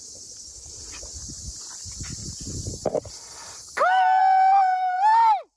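A man's long, loud call out to someone far off, held on one high pitch for about a second and a half, then rising and dropping before it stops. Before the call, a steady high chorus of crickets runs underneath.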